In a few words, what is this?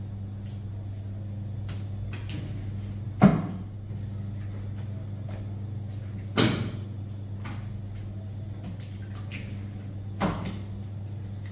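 bakery work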